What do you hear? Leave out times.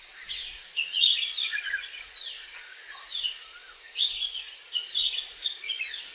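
Birds chirping and calling together in forest, many short high calls overlapping throughout.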